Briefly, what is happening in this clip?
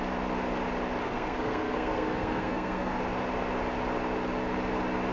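Steady radio static from an open air-to-ground communications channel between transmissions: an even hiss with a constant hum of several held tones.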